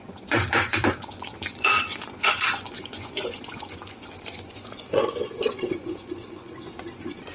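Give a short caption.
Chicken curry simmering in a pan, the thick gravy bubbling with irregular soft pops.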